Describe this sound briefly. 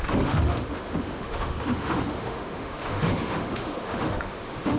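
Wind buffeting the microphone and water slapping against the hull of a small aluminium tinny, in irregular gusts and swells.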